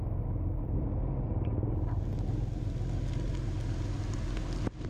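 Motorbike riding along a wet, muddy track: a steady low rumble of its engine and wind buffeting the microphone. From about one and a half seconds in, a hiss of heavy rain and water spray joins it, and the sound briefly drops out near the end.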